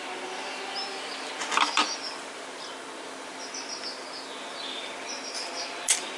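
A sharp snip near the end as scissors cut the spare tail of a plastic cable tie, with a smaller click just after. About two seconds in there is another click, and faint bird chirps sound in the background.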